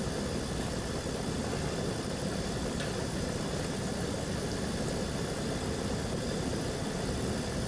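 5-ton air-conditioning condensing unit running steadily, its compressor and condenser fan making a continuous hum and rush. A faint click a little under three seconds in.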